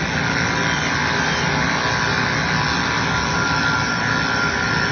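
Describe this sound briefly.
Corded electric dog grooming clipper with a #7 blade running steadily as it shaves a shih tzu's back leg, a constant motor hum.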